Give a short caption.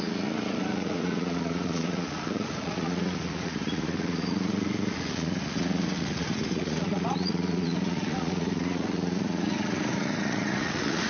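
A motor vehicle engine runs close by.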